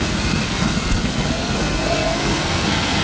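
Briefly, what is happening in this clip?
Passenger train of coaches passing close by on the rails, a loud steady rushing rumble.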